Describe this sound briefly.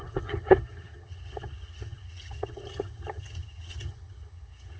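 Rumble and rustling on a body-worn camera's microphone, with irregular knocks and clicks, as of a player moving through brush.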